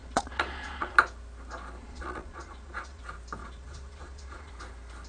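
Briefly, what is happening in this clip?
Scattered faint clicks and taps of a metal pipe cap being handled and screwed hand-tight onto a threaded fitting.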